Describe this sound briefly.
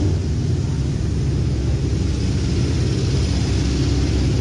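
Steady low rumble of vehicle engines running, with no single event standing out.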